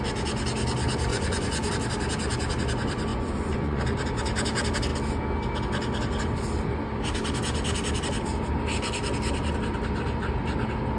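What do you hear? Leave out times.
Orange felt-tip marker scratching over paper in runs of quick short strokes as it colors in a filled area.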